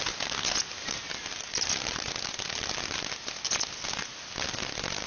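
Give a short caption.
Irregular clicks, scrapes and rattles of hands working the metal shield and plastic shroud of a Briggs & Stratton engine into place, as the shield's edges are tucked in around the engine.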